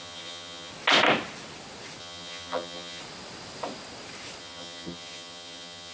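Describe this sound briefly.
A paintbrush working varnish over a wooden wall.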